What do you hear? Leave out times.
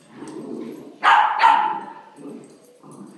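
West Highland White Terrier and Havanese puppies barking in play while tugging at a toy: about ten sharp, high barks, some in quick pairs, with quieter low sounds from the tussle in between.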